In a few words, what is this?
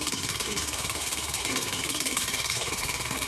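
threshing machine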